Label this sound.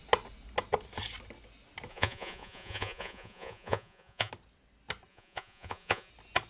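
clothes iron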